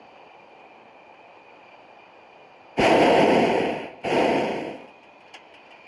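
Hot air balloon's propane burner fired in two blasts about three seconds in, the first a little over a second long, the second shorter after a brief break, to slow the balloon's descent.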